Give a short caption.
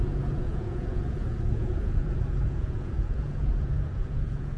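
Road traffic on a city avenue.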